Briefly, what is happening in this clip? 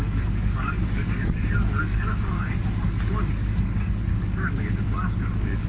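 Lobster boat's engine running steadily with a constant low hum while the trap hauler pulls up rope, with a few sharp knocks and clatter as the trap comes over the rail.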